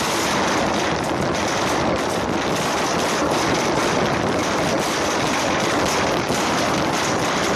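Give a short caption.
Wire shopping cart rattling loudly as it is pushed across asphalt, heard from inside the basket.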